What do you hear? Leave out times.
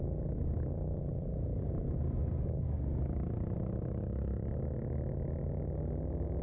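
Racing ride-on lawn mower's engine heard from on board, running hard and rising and falling in pitch as it revs up on the straights and eases off into the turns, over a steady rumble from the machine and track.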